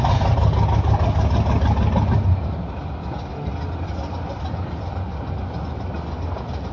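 Vehicle engine running, louder for the first two and a half seconds, then dropping to a quieter, steady low drone.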